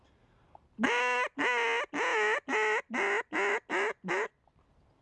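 Duck call blown in a run of about eight loud quacks, each shorter than the last, then a single shotgun shot near the end.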